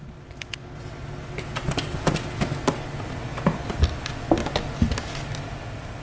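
A cat with only front legs clambering over a carpeted cat tower: scattered taps, soft thumps and scratches as its claws catch on the carpet, the sharpest a little past the middle, over a low steady hum.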